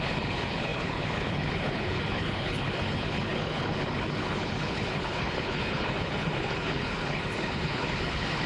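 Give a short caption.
Airbus A320-214's CFM56 jet engines running steadily as the airliner rolls out along the runway after touchdown: an even rush with faint thin whining tones, no surge or fade.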